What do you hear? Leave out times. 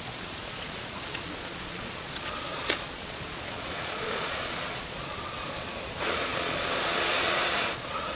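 Long, hard breaths blown into a grass tinder bundle holding a char-cloth ember struck from flint and steel, to coax it into flame.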